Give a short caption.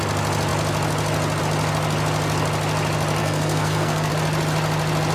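Tractor engine running steadily at idle, with a chugging, knocking beat.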